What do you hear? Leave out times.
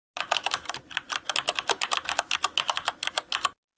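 Computer keyboard typing.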